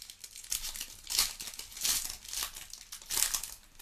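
Foil wrapper of a Clearly Donruss basketball hobby pack being torn open and crinkled by hand: a run of short rustles, about five of them.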